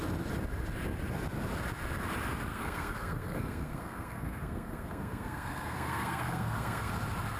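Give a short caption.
Cars and trucks on a divided highway passing close by, with wind buffeting the microphone of a moving bicycle.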